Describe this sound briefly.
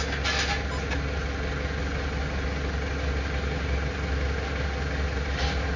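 Steady low drone of a vehicle idling, heard inside the cabin, with a few sharp clicks as the head unit's buttons are pressed.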